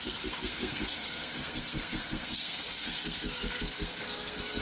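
Marinated chicken pieces sizzling in hot oil as they are laid into a shallow frying pan. Under the hiss runs a low rhythmic pulsing of about five beats a second.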